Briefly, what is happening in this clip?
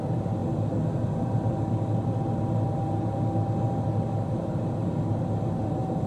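Cabin noise of a Boeing 777-200LR climbing after takeoff, heard at a window seat: the steady low rush of its General Electric GE90 turbofans and the airflow, with a fan whine that slowly drops in pitch.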